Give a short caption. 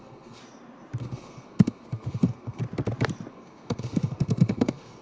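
Typing on a computer keyboard.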